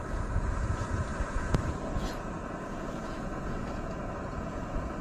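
Small backpacking stove burner running at a steady, even roar while heating water. A single sharp click comes a little under two seconds in.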